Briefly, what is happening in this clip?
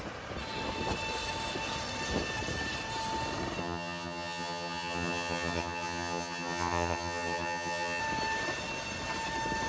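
Tully Mill diesel cane locomotive Tully-3 hauling a rake of loaded sugarcane bins past at low speed: engine running with rumbling and knocking from the wheels and bins on the track, over a steady high whine.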